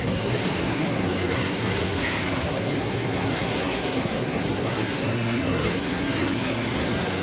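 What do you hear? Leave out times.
Double-stack intermodal freight cars rolling past: a steady, loud rumble and clatter of steel wheels on the rails.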